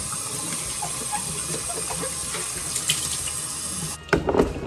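Kitchen tap running into a sink while a plastic pet water bowl is rinsed out, with light knocks of the bowl against the sink. About four seconds in the running water cuts off abruptly and a few louder knocks follow.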